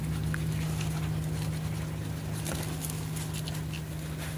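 Light, scattered ticks and scrapes of a Shetland sheepdog puppy's paws on gravel and dry grass, over a steady low hum.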